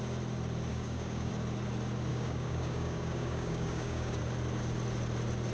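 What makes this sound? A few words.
lawn mower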